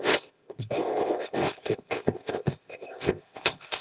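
Clear plastic shrink wrap crinkling and tearing as it is pulled off a sealed trading-card hobby box, in a run of irregular crackles.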